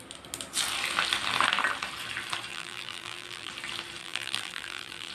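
Hot oil and ghee in a small tempering ladle bursting into loud sizzling about a second in as chopped ginger, green chillies and curry leaves are dropped in on the frying cumin and pepper. After about a second the sizzle eases into a steady crackling fry.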